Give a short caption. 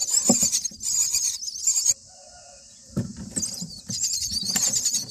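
Common myna nestlings begging.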